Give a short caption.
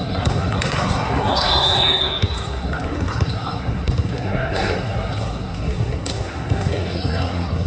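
Indoor volleyball play echoing in a large hall: the ball being struck and bouncing, with repeated sharp smacks and thuds, short high squeaks of shoes on the hardwood court, and players' voices calling out.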